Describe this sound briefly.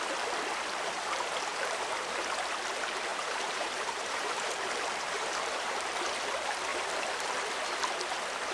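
Small rocky woodland stream running over stones.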